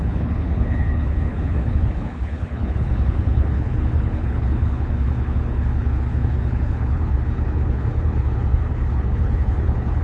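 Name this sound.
crane engine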